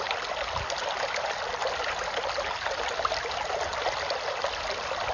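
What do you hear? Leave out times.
Shallow stream babbling steadily over stones and small riffles.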